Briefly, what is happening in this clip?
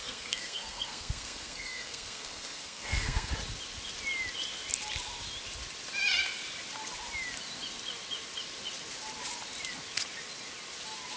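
Outdoor bush ambience: small birds chirping and trilling in short repeated calls.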